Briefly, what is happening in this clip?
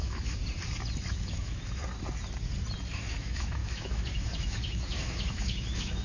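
Cattle grazing close by: faint, scattered short tearing and crunching clicks of grass being cropped, over a low rumble and a steady high hiss.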